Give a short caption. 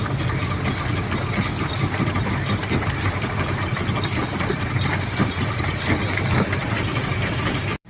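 A boat engine running steadily at low revs, a low even hum.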